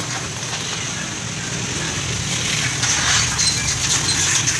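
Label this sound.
knocking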